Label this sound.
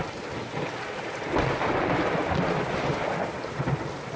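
thunderstorm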